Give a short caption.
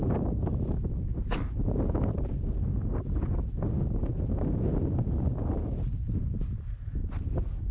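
Wind buffeting the microphone in a loud, low rumble.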